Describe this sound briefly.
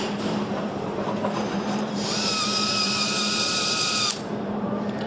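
Handheld electric power screwdriver with a long socket extension driving bolts into a motorcycle engine casing.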